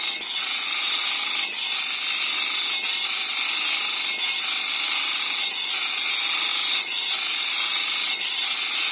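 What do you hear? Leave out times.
Electric grinding wheel sharpening the teeth of a sawmill bandsaw blade one by one.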